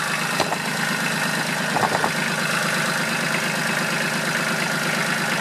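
Tractor backhoe's engine idling steadily, a constant even hum.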